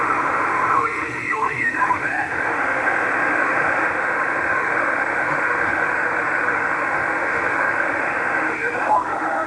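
Amateur radio receiver tuned to a single-sideband signal on the 20-metre band: steady muffled hiss with a low hum, and a weak, hard-to-make-out voice coming through the noise about a second in and again near the end.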